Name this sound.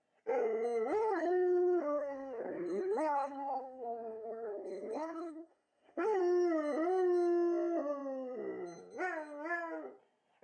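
dog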